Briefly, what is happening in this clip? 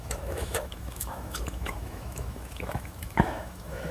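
Close-up eating sounds: glass noodles and spicy rice cakes being slurped and chewed.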